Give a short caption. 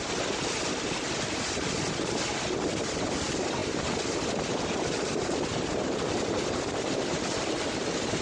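Steady rush of lake water against a moving boat's hull, with wind buffeting the microphone as the boat cruises.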